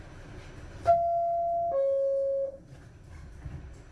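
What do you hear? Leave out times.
New York City subway train standing at an elevated station.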